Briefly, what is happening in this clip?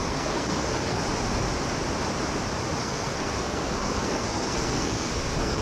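Steady wash of sea surf against a rocky coast, with wind gusting on the microphone in uneven low rumbles now and then.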